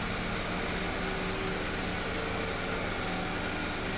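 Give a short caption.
Steady mechanical drone with a low hum and a few faint steady tones.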